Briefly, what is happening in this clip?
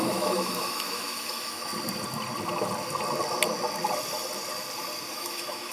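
Scuba diver breathing through a regulator underwater, heard through the camera housing.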